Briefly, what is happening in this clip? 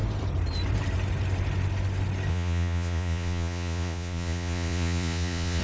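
A car's engine runs at driving speed, with tyre and road noise, heard from inside the car.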